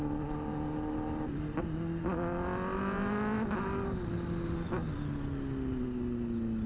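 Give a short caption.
Kawasaki ZX-10R's inline-four engine through an SC-Project aftermarket exhaust, accelerating hard through the gears. The pitch climbs and drops sharply at each of several upshifts.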